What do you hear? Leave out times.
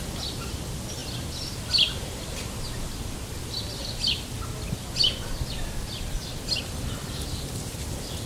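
Wild songbirds chirping and calling in short high notes, scattered irregularly, some sweeping downward, over a steady low outdoor rumble.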